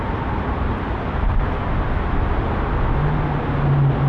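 Outdoor background noise of road traffic, with a brief thump about one and a half seconds in and a vehicle's low engine hum near the end.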